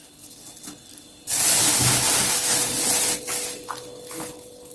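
Hands rubbing and pressing chopped red pepper strips into a tray of stuffed onions, giving a soft rustling for about two seconds, starting about one and a half seconds in, then a few fainter rustles.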